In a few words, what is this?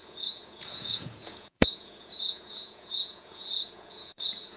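cricket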